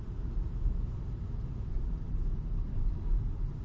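Steady low rumble of a car driving along at an even speed, heard from inside the cabin: engine and road noise with no sudden events.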